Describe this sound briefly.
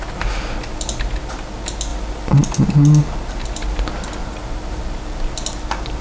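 Computer keyboard keys and mouse buttons clicking, scattered irregular taps over a steady low background hum.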